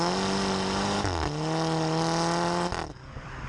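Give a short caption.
Exhaust note of a MK6 Golf GTI's turbocharged 2.0-litre four-cylinder, fitted with an aftermarket exhaust, under hard acceleration.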